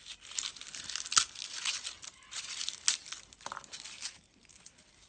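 Dry garlic skins crinkling and crackling as cloves are peeled by hand, with a few sharp clicks. It starts suddenly and dies down about four and a half seconds in.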